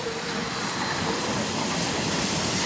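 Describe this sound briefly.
A train passing close by.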